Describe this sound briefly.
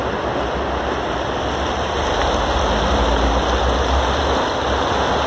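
Steady rush of a wide, fast-flowing river.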